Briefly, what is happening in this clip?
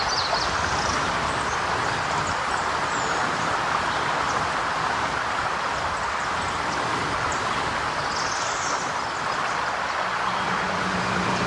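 Steady rushing noise of churning river water and wind, with a few faint high chirps.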